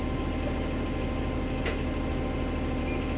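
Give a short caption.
Kubota KX-91 mini excavator's diesel engine running steadily, its hydraulic pitch shifting as the thumb and tilt bucket are worked through the auxiliary diverter circuit.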